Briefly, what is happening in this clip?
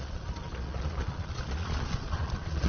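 Plastic shopping cart rolling over a supermarket floor.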